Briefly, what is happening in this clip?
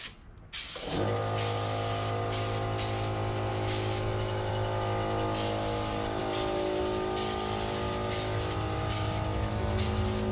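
Clear gloss varnish being sprayed onto engine sheet-metal parts: short hissing spray bursts, one after another with brief gaps.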